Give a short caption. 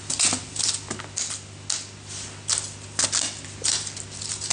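Cat playing with a wand toy's crinkly paper lure, clawing and biting it on a shaggy mat: scattered rustles, crinkles and small scratchy clicks.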